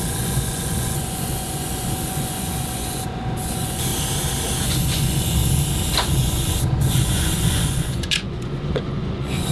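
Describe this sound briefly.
An airbrush spraying paint with a continuous hiss of air, which cuts out for a moment several times. A steady hum runs underneath.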